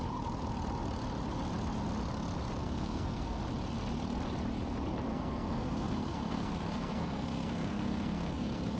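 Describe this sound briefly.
Briggs & Stratton LO206 four-stroke single-cylinder kart engine running under racing load. Its note rises and falls gently with throttle through the laps, over a steady rush of noise.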